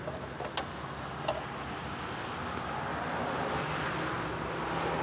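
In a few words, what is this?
starter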